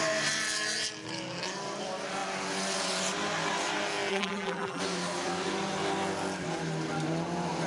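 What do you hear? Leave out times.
Folkrace cars' engines running at high revs on a gravel track, the engine notes rising and falling as the cars accelerate and shift.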